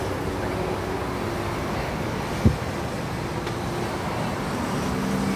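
Steady street traffic noise, with a car's engine hum rising as it drives past near the end. One sharp knock a little under two and a half seconds in is the loudest moment.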